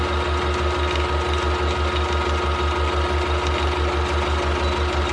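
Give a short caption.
Milling machine running with a multi-flute end mill side-cutting a steel part at a 50-thousandths depth of cut on a slow feed.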